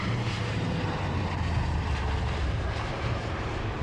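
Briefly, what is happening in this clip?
Four-engine turboprop transport aircraft flying past low.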